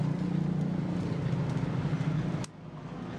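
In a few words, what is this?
vehicle engine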